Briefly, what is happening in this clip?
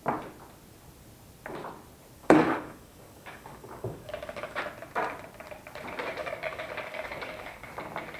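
Backgammon checkers knocking and clicking on the board as they are moved, in scattered sharp knocks.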